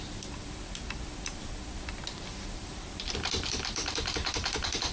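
A few scattered single clicks, then a quick run of computer keyboard key presses lasting about two seconds, starting around three seconds in.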